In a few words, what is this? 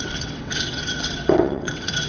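glass clink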